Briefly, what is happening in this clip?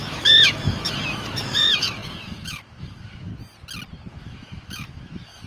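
Terns calling, many short calls overlapping over a low steady rumble.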